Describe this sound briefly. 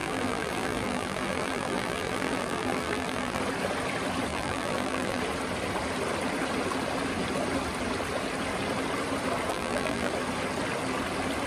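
Creek water flowing and rippling over rocks in a steady wash.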